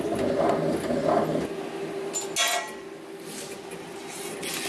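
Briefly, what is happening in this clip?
Quick-Tag pet ID tag engraving kiosk running with a steady mechanical hum as it engraves a metal dog tag.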